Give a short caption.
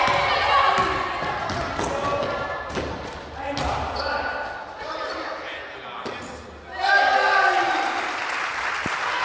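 Basketball bouncing on a gym floor during a game, with players and spectators calling out almost throughout, echoing in the hall.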